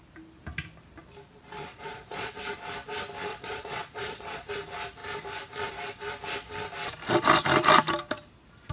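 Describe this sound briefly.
Insects droning steadily at a high pitch.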